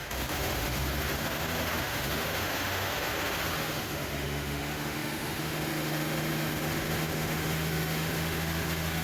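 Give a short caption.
Chevrolet 230 inline-six engine running steadily just after firing up for the first time following a rebuild.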